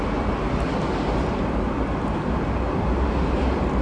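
Steady background noise with no speech: a low rumble and a light hiss, unchanging throughout.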